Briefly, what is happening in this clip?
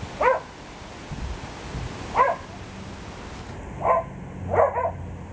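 Australian Shepherds barking in play while they wrestle: short sharp barks in quick runs of several, broken by pauses.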